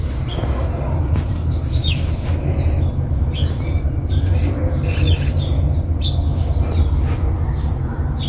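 Small birds chirping now and then in short calls, over a steady low rumble.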